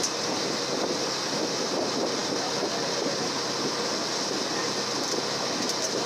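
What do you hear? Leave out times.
Passenger ferry under way: a steady rush of water and wind along the boat.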